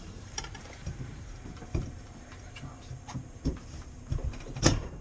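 Scattered light metal clicks and taps as a tool works the horseshoe retaining clip out of a Moen shower valve to free the cartridge, with a sharper click near the end.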